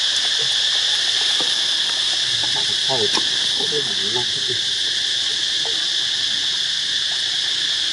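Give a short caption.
Steady, high-pitched drone of an insect chorus, with a few faint scattered clicks.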